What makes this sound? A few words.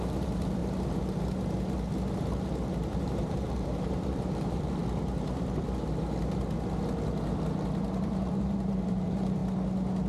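engine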